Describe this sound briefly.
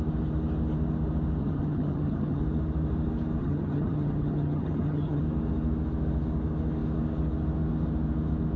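Cabin noise of an Airbus A320 in flight: a steady, even rush of air with a constant multi-tone drone from its CFM56-5A1 turbofan engines.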